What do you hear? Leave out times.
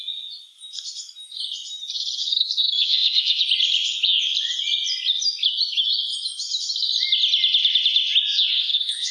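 A spring chorus of many songbirds singing at once.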